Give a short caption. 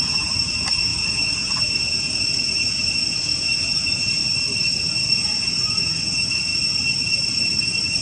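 Steady high-pitched drone of insects, one unbroken tone with a fainter higher overtone and no pulsing, over a low background rumble.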